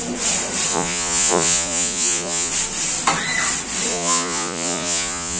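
Cloth wiping the stainless-steel duct of a kitchen chimney hood: a repeated rubbing hiss, one swish per stroke, with a few light knocks against the hood.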